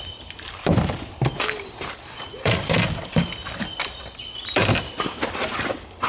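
Wooden OSB panels of a flat-pack cabin being handled and set down on its base: a series of sharp wooden knocks and thuds, the loudest about one, two and a half and four and a half seconds in, with footsteps in dry leaf litter between them.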